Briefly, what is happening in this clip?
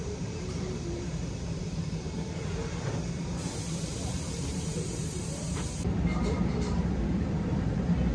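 Steady roar of a glass furnace and electric fans in a glassblowing workshop.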